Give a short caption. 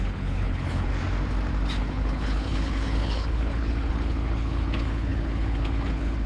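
A heavy vehicle engine running with a steady low rumble.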